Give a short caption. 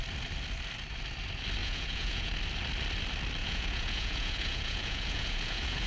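Motorcycle riding at road speed, about 55–70 km/h: the engine runs steadily under a constant rush of wind noise on the microphone.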